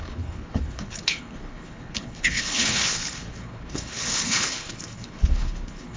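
Push broom sweeping across wooden deck boards and dry leaves: two long swishing strokes in the middle, with dull thumps on the deck at the start and near the end.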